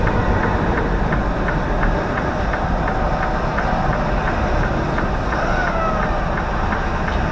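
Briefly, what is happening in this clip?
Semi-truck's engine and road noise heard from inside the cab as the truck drives through city streets: a steady low rumble.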